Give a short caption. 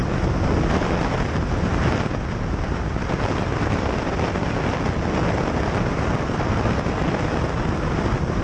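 Wind buffeting the microphone of a moving motorcycle, with the engine and road noise underneath, loud and steady.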